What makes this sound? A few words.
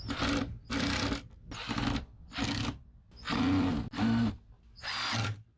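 power drill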